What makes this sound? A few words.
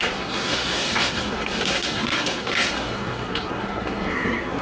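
chopsticks stirring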